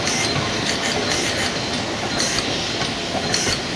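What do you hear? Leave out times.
GWR 4500 class 2-6-2 small prairie tank steam locomotive No. 4566 moving slowly.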